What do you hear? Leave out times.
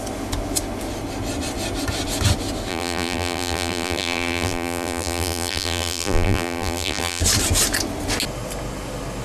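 Kitchen baking-prep sounds. It opens with a single ringing clink.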